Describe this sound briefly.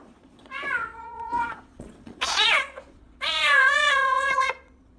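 Cats meowing and yowling loudly: distress calls from cats being restrained for an injection.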